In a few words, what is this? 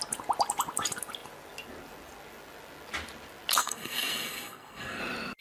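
dog drinking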